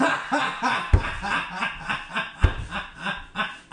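Laughter in quick, short repeated bursts, with two low thumps about a second and two and a half seconds in.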